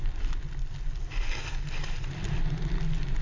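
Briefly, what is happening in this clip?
Snowboard sliding downhill: the board's base and edges scraping and hissing over packed snow in patches, over a steady low rumble of wind buffeting the camera's microphone.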